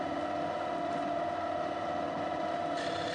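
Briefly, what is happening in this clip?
Record Power wood lathe spinning up.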